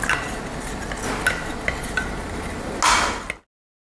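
A metal spoon stirring in a glass measuring jug as espresso is poured into milk and condensed milk, with a few light clinks of spoon on glass and a sharper clink about three seconds in. The sound cuts off abruptly shortly after.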